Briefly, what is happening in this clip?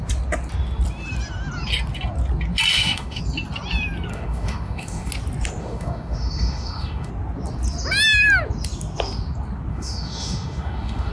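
Cat meowing.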